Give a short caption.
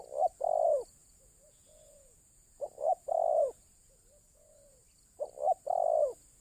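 Spotted dove cooing its repeated phrase: a soft short note.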